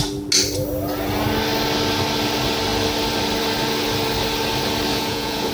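Medel DC motor drive powering up: two sharp clicks, then a whir that rises in pitch over about a second and settles into a steady running hum.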